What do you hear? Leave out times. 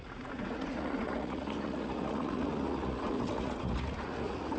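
Mountain bike riding fast down dirt singletrack: tyre and frame rattle with a steady buzz, and wind on the microphone.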